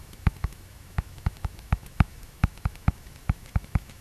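Stylus tapping and clicking on a tablet screen during handwriting: a run of sharp, irregular clicks, about four a second.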